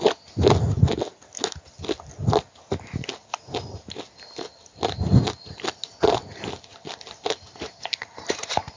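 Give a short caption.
Close-miked biting and chewing of broken baked-clay (terracotta) pot pieces.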